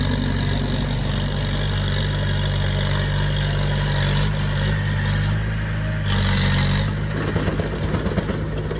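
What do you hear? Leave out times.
Bulldozer's diesel engine running steadily under a deep, even drone, with a few short, louder bursts of noise scattered through it.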